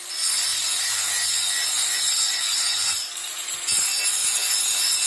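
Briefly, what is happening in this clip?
Handheld angle grinder with a sanding disc running and sanding a wooden carving, a high whine over the grinding of abrasive on wood, with about six short breaks where it eases off the wood.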